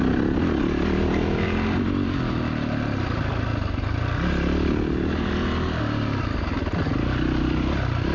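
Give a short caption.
Off-road motorcycle engine running under throttle on a trail ride, its pitch rising and falling repeatedly as the rider rolls the throttle on and off.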